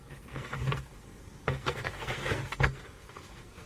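Rustling and crinkling of a parcel's packaging being handled and opened by hand, in two short stretches with a couple of sharp clicks.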